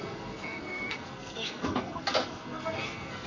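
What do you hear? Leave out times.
Light rail tram at a stop giving its door-closing warning.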